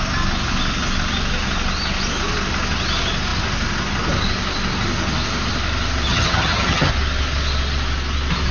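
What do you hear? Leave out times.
Outdoor ambience.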